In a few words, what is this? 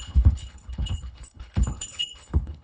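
footsteps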